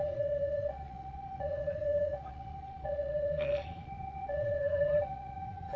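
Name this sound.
level crossing alarm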